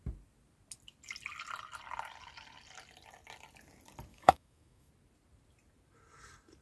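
Coffee poured from a thermos jug into a ceramic mug, a splashing trickle for a few seconds that tails off. A single sharp knock about four and a half seconds in is the loudest sound.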